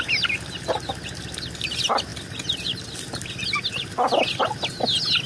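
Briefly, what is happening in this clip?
Chickens clucking.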